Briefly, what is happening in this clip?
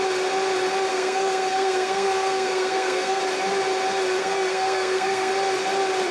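High-speed blender blending nut milk: it runs at a lower speed.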